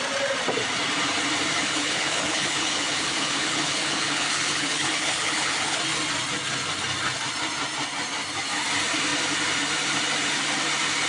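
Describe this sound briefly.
A band sawmill running, its blade cutting lengthwise through a black acacia log with a steady machine hum and a hissing rasp.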